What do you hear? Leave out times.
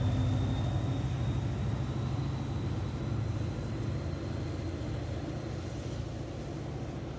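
Diesel commuter train pulling away, led off by a trailing NJ Transit EMD F40PH-2CAT locomotive: a deep engine drone and train rumble that fade steadily as it recedes.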